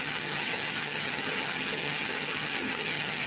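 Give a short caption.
Automatic silage baler-wrapper running while the round bale turns on the wrapping table and stretch film is wound on. It makes a steady, unbroken mechanical noise.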